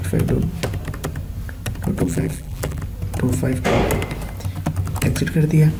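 Typing on a computer keyboard: a steady run of quick, separate keystrokes.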